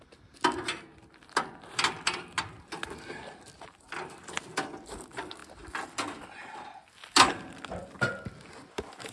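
Steel band-saw blade of a Woodland Mills portable sawmill being worked by hand around its wheels: irregular clanks, knocks and rattles of the blade against the wheels and guard, the loudest knock about seven seconds in.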